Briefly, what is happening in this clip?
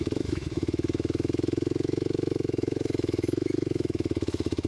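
Single-cylinder four-stroke engine of a Kawasaki KLX250SF supermoto, bored out to 330 cc and fitted with a Muzzy exhaust, running as the bike is ridden slowly over a rough dirt trail.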